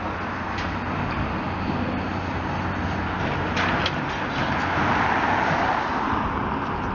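Road traffic passing close by: tyre and engine noise of a car swelling to a peak about four and a half to five and a half seconds in as it drives past, over a steady low engine hum.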